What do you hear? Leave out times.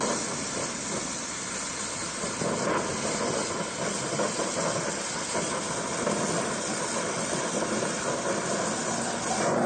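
Oxy-fuel gas welding torch hissing steadily as it fusion-welds aluminium panels with filler rod.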